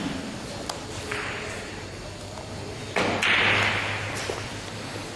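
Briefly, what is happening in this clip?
Billiard balls on a five-pins carom table clicking sharply.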